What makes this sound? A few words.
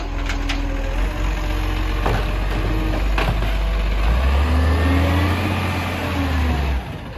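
garbage truck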